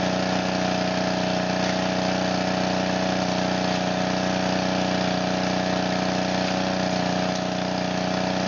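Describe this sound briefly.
Small engine-driven water pump running steadily, pumping water out of the stream.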